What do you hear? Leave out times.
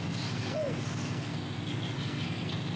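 Small engine running steadily at an even speed with a continuous hum. A few short high chirps and squeaks sound over it.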